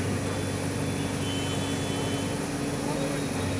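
Backhoe loader's diesel engine idling with a steady low hum, over street background noise.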